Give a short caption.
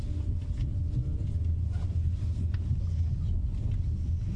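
Steady low rumble inside the passenger cabin of an Italo AGV (ETR 575) high-speed train rolling at low speed as it pulls into its terminus station, with a faint steady hum and scattered light clicks.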